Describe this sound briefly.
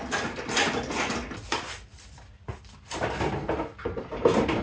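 Plastic car front bumper and its brackets being handled and pushed into place on the car's front end.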